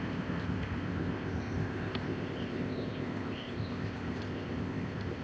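Steady hum of a fishing boat's motor under wind and water noise, with a few faint high chirps midway.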